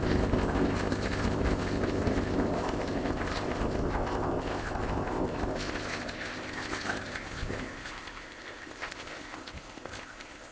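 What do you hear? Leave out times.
Mountain bike riding over a dirt and gravel track: tyres crunching and rattling, mixed with wind rushing over the handlebar-mounted microphone.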